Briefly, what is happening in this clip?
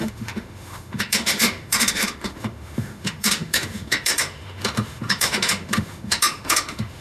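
Ratchet wrench clicking in short, irregular runs while tightening the clamp bolt of a bolt-on exhaust tip.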